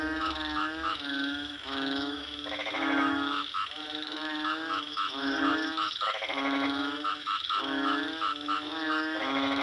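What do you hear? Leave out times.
Frogs croaking.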